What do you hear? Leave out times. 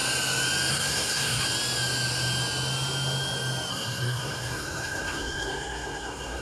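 Brushless motors of a 2.5-inch cinewhoop FPV drone whining as it lifts off.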